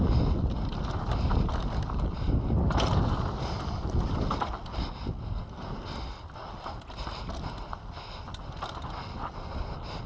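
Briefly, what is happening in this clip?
Mountain bike ridden fast downhill on dirt trail: wind rush on the camera microphone and tyre noise, with the chain and frame clattering over bumps.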